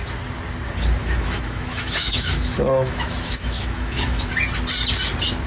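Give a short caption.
Small caged and aviary finches chirping: many short, high chirps from several birds, scattered irregularly.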